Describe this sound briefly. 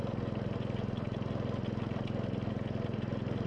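Small internal-combustion engine of a 7¼-inch gauge miniature railway locomotive running steadily as it hauls the train.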